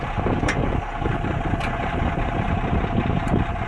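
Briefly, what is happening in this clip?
Diesel engine of a Caterpillar scraper idling steadily, heard from the operator's cab, with a few faint clicks.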